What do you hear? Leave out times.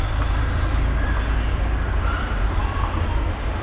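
Pigeons flapping their wings.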